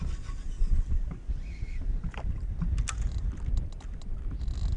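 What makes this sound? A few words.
wind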